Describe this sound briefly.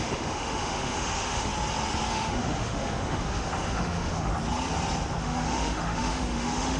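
Dirt-track stock car's engine running hard, heard from inside the cockpit during a race. The engine note rises and falls, dipping briefly a few times.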